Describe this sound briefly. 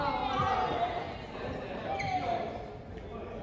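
Badminton rackets striking a shuttlecock in a rally: several sharp cracks, with players' voices in between, echoing in a large sports hall.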